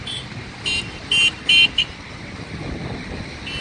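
Vehicle horn giving a string of short, high-pitched toots, loudest around one and a half seconds in, with one more near the end, over the steady rumble of passing heavy truck traffic.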